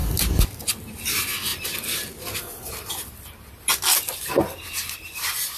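Masking tape being pressed and smoothed onto a terracotta clay pot by a gloved hand: soft rubbing and crinkling of the tape, with a few faint taps and clicks, the sharpest about four seconds in.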